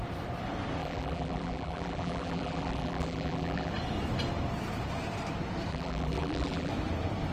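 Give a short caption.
Freight train of open wagons rolling slowly past, with a steady rumble of wheels on rail.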